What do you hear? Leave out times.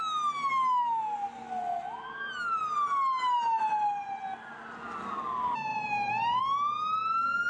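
Fire truck sirens wailing, the pitch sliding slowly down and snapping back up, again and again.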